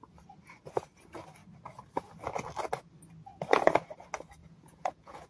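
Plastic spoon scraping and stirring inside a ration food pouch, with the pouch crinkling: faint, scattered scrapes and rustles, the loudest about three and a half seconds in.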